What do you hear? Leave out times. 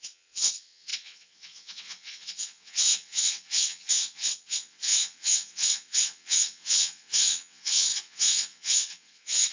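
Socket ratchet clicking as it tightens the arbor nut on a bench grinder.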